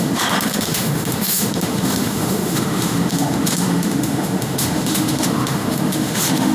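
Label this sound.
paper packet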